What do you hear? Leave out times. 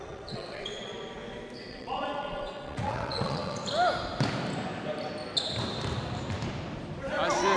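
Basketball game sounds in a large gym: the ball bouncing on the wooden court as it is dribbled, with players' voices and calls throughout.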